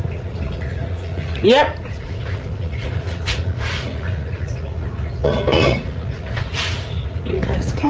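Lids of heavy casserole pots being handled, giving a few knocks and clinks. The loudest is a ringing clink about five and a half seconds in.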